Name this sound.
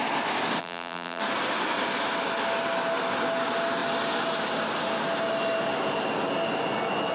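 jet aircraft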